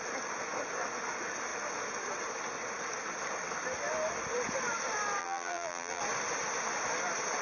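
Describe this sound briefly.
Geyser fountain's water jets spraying and splashing back into the rock basin.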